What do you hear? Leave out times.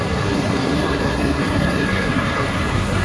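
A Duramax 6.6 L V8 turbodiesel in a GMC Sierra 2500HD pickup running at low speed as the truck reverses toward the microphone, growing louder as it comes closer.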